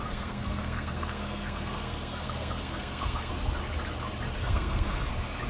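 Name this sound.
finch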